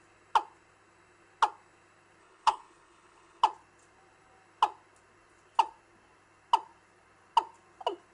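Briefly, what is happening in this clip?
Recorded fowl lure call ('gà' call for night bird trapping) played back through a trapping amplifier and speaker.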